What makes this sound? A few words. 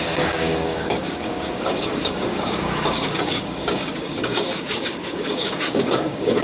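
ladle and wok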